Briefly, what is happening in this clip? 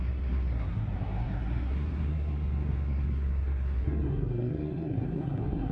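2017 Triumph Bonneville Bobber's 1200 cc parallel-twin engine running through a British Customs Turn Out aftermarket exhaust while riding.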